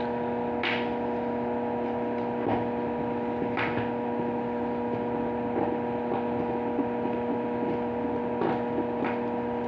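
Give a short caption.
Machined metal motor-mount parts and bolts being handled and set down on a wooden table.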